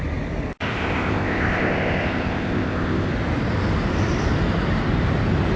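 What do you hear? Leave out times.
City buses and other traffic passing along a busy avenue, engines running as vehicles go by one after another, with steady road noise between.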